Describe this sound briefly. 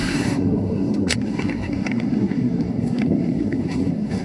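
A steady low motor hum.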